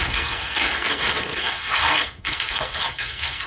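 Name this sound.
aluminium foil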